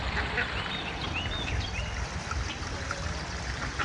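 Birds calling in the background, a scatter of short chirps and calls, over a steady low rumble.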